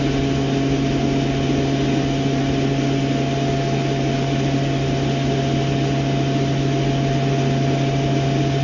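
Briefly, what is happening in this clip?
A steady low mechanical hum holding a few fixed tones, with an uneven rumble underneath.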